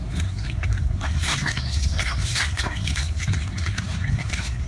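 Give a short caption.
Hands sloshing and splashing in shallow muddy water and wet mud, with many short, irregular splashes and drips over a steady low rumble.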